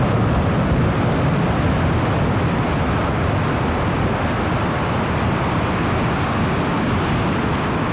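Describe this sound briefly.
Large ocean surf breaking and churning in whitewater close by, a loud, continuous rush of water.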